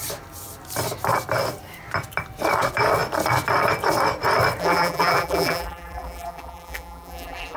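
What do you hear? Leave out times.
Stone roller grinding soaked urad dal on a flat grinding stone.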